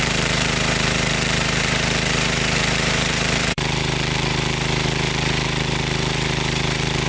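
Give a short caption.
Engine-driven water pump running steadily with a rattling engine note, pumping water out of a lake. Its tone shifts a few times.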